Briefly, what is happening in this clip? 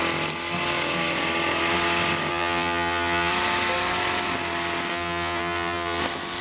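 Two-stroke chainsaw running unevenly at low revs.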